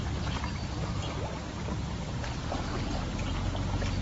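Water trickling and lightly splashing in a snakehead fish pond as fish stir at the surface, with a few small faint ticks over a low steady hum.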